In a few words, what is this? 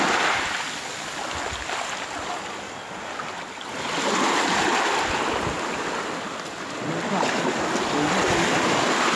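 sea waves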